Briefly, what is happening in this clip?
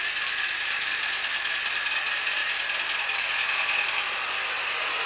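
Miniature live-steam locomotive running with a passenger load, a steady rapid mechanical clatter that grows slightly louder as it comes close.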